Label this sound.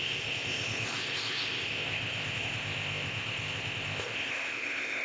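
table saw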